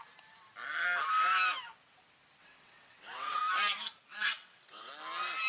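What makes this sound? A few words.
birds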